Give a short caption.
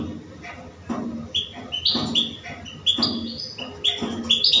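Caged European goldfinch singing.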